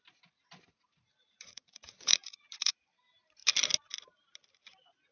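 Paper rustling as a printed book's pages are handled, in two short bursts about two and four seconds in, with a few faint clicks between.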